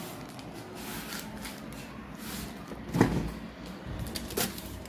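Handling noise from a phone camera being carried and moved about, with faint rustling and a soft knock a little after three seconds in.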